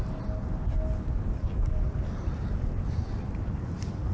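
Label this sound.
ambient noise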